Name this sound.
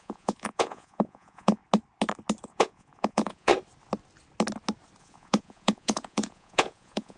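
firewood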